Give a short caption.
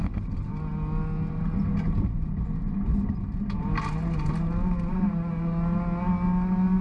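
Volkswagen Golf GTI rally car engine heard from inside the cabin, driven hard. Its pitch climbs and drops back again and again as it accelerates and shifts gear, over steady road noise.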